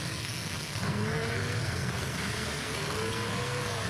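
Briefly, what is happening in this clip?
Several demolition derby cars' engines running hard and revving through open exhaust headers, a continuous loud din with overlapping engine notes rising and falling as the cars accelerate and back off.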